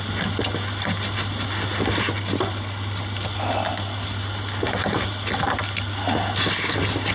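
Scattered light clicks, taps and scrapes of a metal toggle switch being pushed through a drilled hole in a boat's console panel and fitted from behind, over a steady low hum. The clicks grow more frequent in the second half.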